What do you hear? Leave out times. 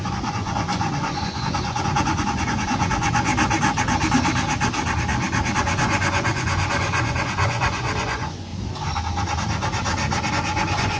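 Graphite pencil scratching on paper in quick hatching strokes while shading.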